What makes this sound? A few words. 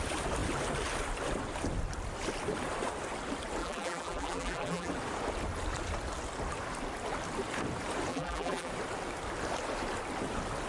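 river water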